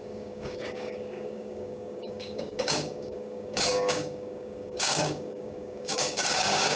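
Stick arc welding on steel: three short sputtering bursts as the electrode is struck, then a steady crackling arc for the last two seconds as the weld runs.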